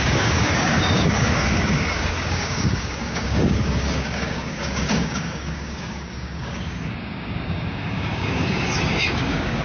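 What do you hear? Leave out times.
Convoy of sugarcane trucks driving past one after another on the road, their engines running.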